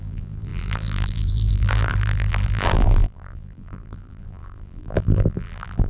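Footsteps on a dirt trail, with a single loud knock about two and a half seconds in. Four short high chirps come about half a second in.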